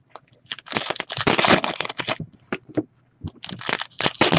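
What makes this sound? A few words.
card pack wrapper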